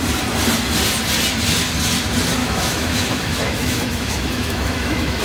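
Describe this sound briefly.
Mixed freight train cars (gondolas, tank cars and covered hoppers) rolling past.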